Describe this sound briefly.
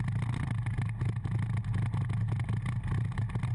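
Buell XB9SX's V-twin engine running while the motorcycle is ridden, heard from a camera mounted on the bike.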